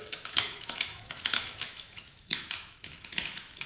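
Tipp-Kick tabletop football game in play: a string of irregular sharp clicks and taps as the kicker figures are pressed and kick the small ball across the board. One knock about two and a half seconds in is louder than the rest.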